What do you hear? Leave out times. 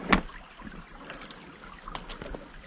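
Blizzard wind and snow on the microphone: a steady rough hiss with scattered light ticks and taps.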